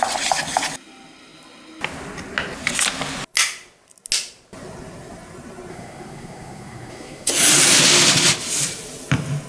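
Wooden stick ticking against a small metal ladle as the dalgona mix is stirred. Then two sharp snaps, the loudest sounds, as a hardened dalgona (honeycomb sugar candy) disc is broken by hand, about three-quarters of a second apart. Near the end comes a brief grainy rasp as a wooden spoon scoops granulated sugar from a plastic jar.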